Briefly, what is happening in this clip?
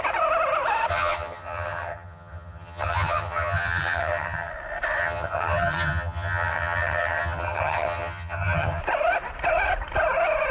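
Radio-controlled scale Mitsubishi Pajero off-road truck's motor and gears whining, the pitch rising and falling with the throttle as it crawls over rough ground, with scattered clicks and a few low thumps.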